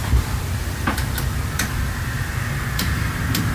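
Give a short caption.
Light, irregular clicks and taps of a microphone and its XLR cable being handled and plugged into a dynamic microphone, about a dozen in all, over a faint steady low hum.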